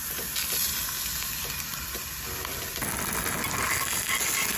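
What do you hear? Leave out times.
Oil sizzling in a cast-iron skillet as sausages fry on a camp stove.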